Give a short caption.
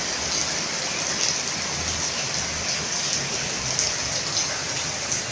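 Heavy rain falling steadily and splashing on wet pavement, with scattered sharper drops.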